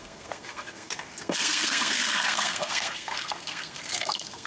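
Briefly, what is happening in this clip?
Water poured from a plastic bucket into an enamel pot.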